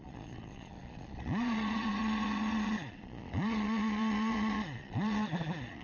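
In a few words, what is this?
chainsaw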